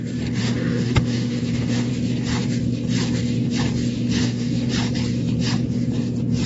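1990 Donruss baseball cards being thumbed through by hand, card stock sliding and flicking against card stock over and over in an uneven patter, with a steady low hum underneath.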